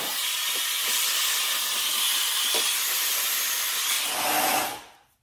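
Dyson Supersonic hair dryer blowing steadily, a high, airy rush of air, which fades out about four and a half seconds in.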